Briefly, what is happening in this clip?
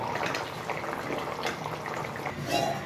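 Steel ladle moving through thick tomato curry in a steel kadai: faint soft liquid stirring and scraping.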